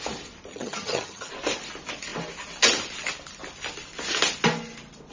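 Packaging handled by hand: irregular rustling with several sharper crackles, the loudest about two and a half seconds in.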